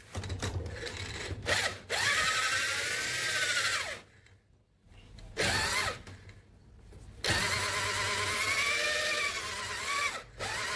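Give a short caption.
A power-driven stone cylinder hone spinning inside a Kirloskar diesel engine cylinder sleeve clamped in a vise, polishing the bore.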